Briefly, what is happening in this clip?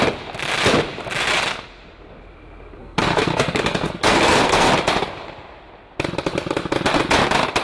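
Tornado Power consumer firework cake (battery) firing: volleys of rapid pops and crackles in quick succession, broken by a few short lulls.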